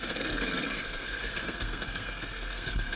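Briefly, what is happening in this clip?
Dirt bike engine being ridden along a trail, its revs rising and falling repeatedly as the throttle opens and closes. Several sharp knocks and clatter come through over the bumps.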